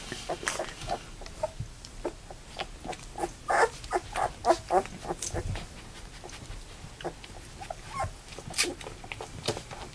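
Labrador puppies, just under three weeks old, whimpering and squeaking in many short high cries, thickest about three and a half to four and a half seconds in, with a few sharp clicks later on.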